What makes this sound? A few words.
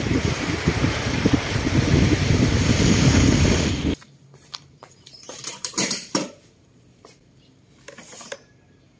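yell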